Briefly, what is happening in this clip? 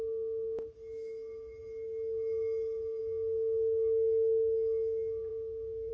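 8-inch frosted crystal singing bowl tuned to A, sung by circling a mallet around its rim: one steady pure tone that swells and fades in slow waves.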